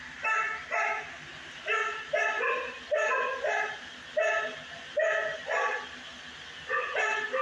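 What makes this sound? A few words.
dog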